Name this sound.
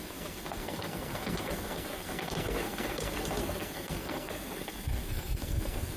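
gunshot echo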